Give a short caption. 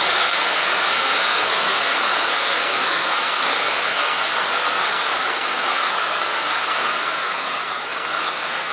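Steady rush of a Cessna T210's engine, propeller and airflow in flight, with a steady high hum running through it.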